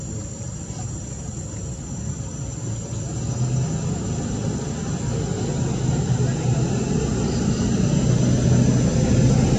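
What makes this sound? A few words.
insects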